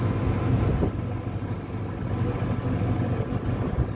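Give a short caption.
Golf cart driving along a paved street: a steady low hum from the cart with road and rolling noise throughout.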